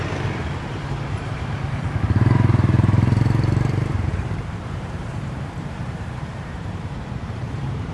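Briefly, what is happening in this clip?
Street traffic: cars and motorbikes driving past.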